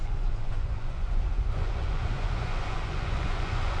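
Steady low rumble inside a car's cabin while it drives along an unpaved dirt road: engine and tyre noise with no sudden events.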